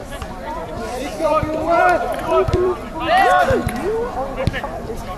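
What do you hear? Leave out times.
Voices shouting across a soccer field during play.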